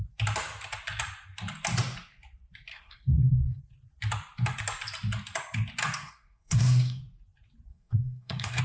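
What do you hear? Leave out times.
Computer keyboard being typed on in quick runs of key clicks, with short pauses between runs.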